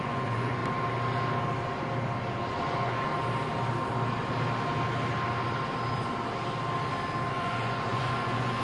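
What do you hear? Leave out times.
Freight train passing at speed: steel wheels rolling and cars rattling over the rails, with the deep hum of a Rio Grande diesel locomotive running mid-train.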